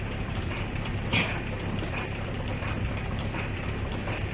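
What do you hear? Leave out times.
12 hp Hercules stationary engine idling on its hit-and-miss governor.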